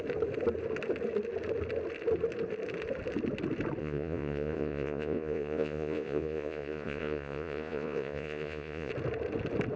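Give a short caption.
Steady muffled underwater rushing noise picked up through a camera's waterproof housing.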